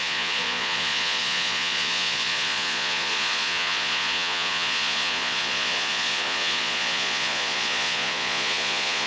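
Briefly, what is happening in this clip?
A Glover steam logging locomotive blowing steam from its open cylinder cocks in a loud, steady hiss.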